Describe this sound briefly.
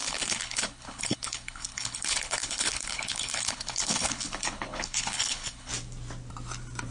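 Trading-card pack wrappers being torn open and crinkled by hand, in irregular bursts of rustling with sharp clicks, over a steady low hum.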